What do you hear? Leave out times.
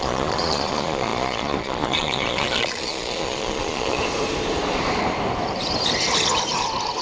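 Go-kart driven hard on an indoor track: its motor pitch rising and falling with speed through the laps, with tyres squealing in several corners over a steady low rumble.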